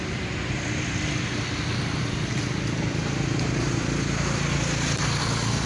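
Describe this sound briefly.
A motor vehicle passing on a nearby road.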